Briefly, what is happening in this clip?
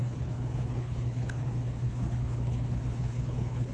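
A machine's steady low hum, with a few faint clicks.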